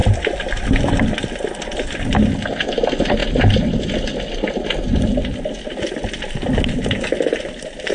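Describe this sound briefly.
Muffled underwater sound of water moving around a camera, with uneven low swishes and thumps.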